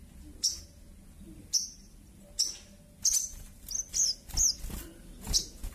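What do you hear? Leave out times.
A caged sogok ontong (a spiderhunter) calling.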